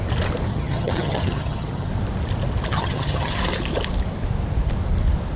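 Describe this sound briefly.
A hooked carp splashing and thrashing in shallow water as it is reeled in to the bank.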